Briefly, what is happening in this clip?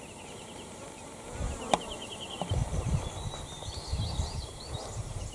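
Outdoor bush ambience.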